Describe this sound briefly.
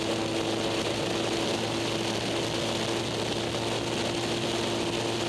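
Racing sidecar's engine heard from onboard under hard acceleration: its pitch climbs steadily.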